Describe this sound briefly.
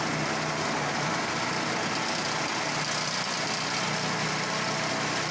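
Electric-motor-driven single-shaft waste shredder running steadily, a loud even hum and whirr with no breaks.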